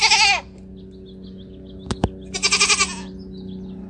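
Nigerian Dwarf goat bleating twice: a wavering call about a second long, then a shorter one a couple of seconds later.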